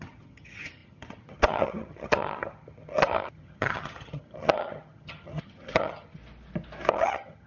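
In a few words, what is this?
knife chopping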